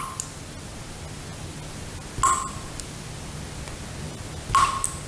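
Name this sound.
water drip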